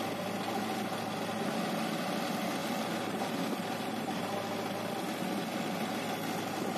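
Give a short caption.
Diesel engines of a backhoe loader and a farm tractor idling steadily, a constant hum with no revving.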